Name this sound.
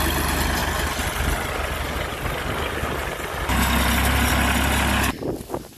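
tractor engine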